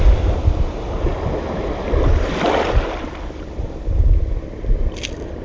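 Small waves washing onto the beach, with wind rumbling on the microphone; the wash swells briefly about halfway through. Near the end there is one short metallic click from the pliers at the lure.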